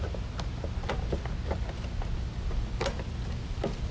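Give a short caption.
Scattered light clicks and knocks of hard plastic against metal as a pressure washer's plastic gas tank is worked loose and lifted off its engine.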